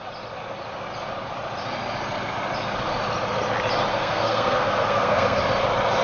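Street traffic noise with a vehicle engine running, a steady rumble that grows gradually louder.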